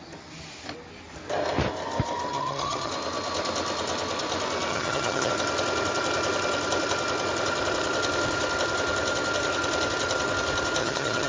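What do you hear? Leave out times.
Brother LX27NT electric home sewing machine sewing a decorative stitch.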